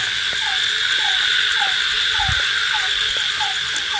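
Night animal chorus: a short, slightly falling call note repeated just under twice a second, typical of a calling frog, over a steady high drone of insects. There is a single soft low thump about two and a half seconds in.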